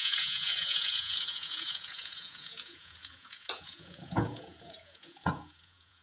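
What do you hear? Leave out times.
Hot tarka (spiced oil tempering) sizzling as it is poured over daal.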